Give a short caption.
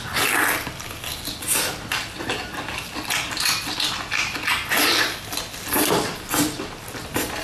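Close-up wet eating sounds: chewing, sucking and lip-smacking as a person bites and tears at saucy braised pork, in irregular smacks and squelches.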